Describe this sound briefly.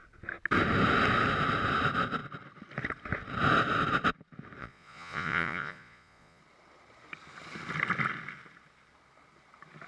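Small waves washing over a camera at the water's edge.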